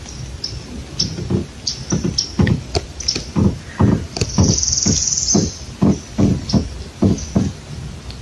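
Soft water plops and laps around a kayak hull, a quick uneven series of two or three a second, with small birds chirping high above them and a short high trill about halfway.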